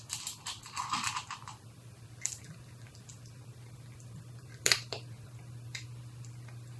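Cat crunching dry kibble, a quick run of small crisp crunches for the first two seconds, then a few scattered clicks, the sharpest about five seconds in.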